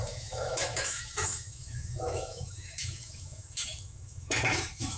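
Metal spoon and wire spider strainer clinking against a steel pot as fried kaja are lifted out of hot oil: about half a dozen sharp, scattered clinks.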